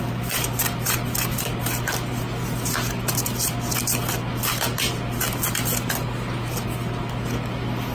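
A Universal Celtic Tarot deck being shuffled by hand: irregular soft snaps and slides of the cards, thinning out near the end.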